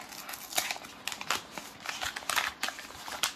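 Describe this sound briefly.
Paper wrapping crinkling and rustling in quick, irregular crackles as it is unfolded by hand, with a thin clear plastic sleeve crinkling in the later part.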